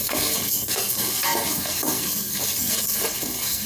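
Wooden spatula stirring peppercorns, cumin seeds and fenugreek seeds as they dry-roast in a kadai. Each stroke gives a short rattling scrape of the seeds over the pan, several in a row.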